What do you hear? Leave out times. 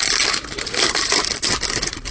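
Foil trading-card pack wrappers crinkling and tearing as packs are opened and the cards handled, with a few soft low thumps.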